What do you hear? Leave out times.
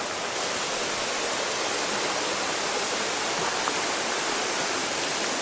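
Water of the Valmolina torrent rushing steadily over rocks and small cascades in a mountain stream.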